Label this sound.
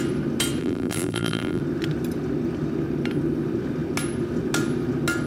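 hammer on anvil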